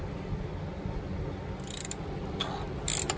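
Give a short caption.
An oil filter housing cap is threaded back into place by hand, with scattered light clicks and scrapes.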